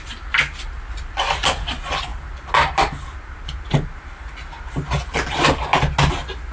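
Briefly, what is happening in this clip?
Shrink wrap being cut and stripped off a cardboard trading-card hobby box, and the box lid opened: scattered taps, knocks and crinkles.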